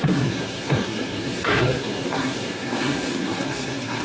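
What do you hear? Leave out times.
Low murmur of an audience in a large hall.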